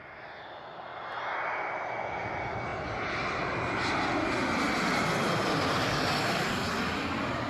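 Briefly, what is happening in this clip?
Embraer E175 regional jet on final approach, its two GE CF34-8E turbofans passing low overhead.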